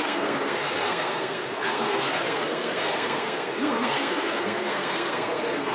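Concept2 indoor rowing machine's air-resistance flywheel whooshing, surging with each stroke in a steady rhythm.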